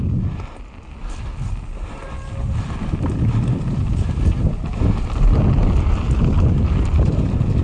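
Mountain bike rolling fast down a stony, gravelly forest trail: a steady rumble of tyres over gravel and rock with scattered rattles and knocks, and wind buffeting the microphone. The noise drops briefly about a second in.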